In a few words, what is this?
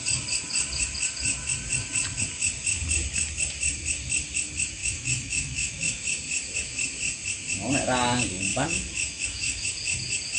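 cricket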